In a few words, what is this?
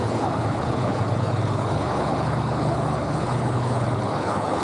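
fire engine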